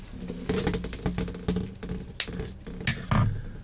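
Handling and movement noises close to the microphone: rustling, a couple of sharp clicks, then a heavier thump a little past three seconds in.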